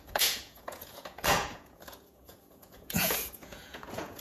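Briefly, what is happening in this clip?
Irregular sharp clicks, knocks and rattles of hard plastic parts being handled and pressed home. It is a fridge freezer's ice dispenser unit being worked up into its slots and clipped into place.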